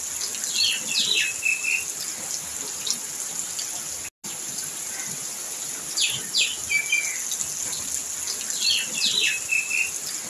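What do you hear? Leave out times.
Birds chirping in short clusters of calls over a steady high hiss.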